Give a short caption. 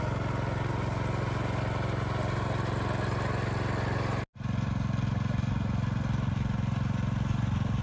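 Small engine of a walk-behind power tiller running steadily under load as its rotary tines churn dry, loose soil.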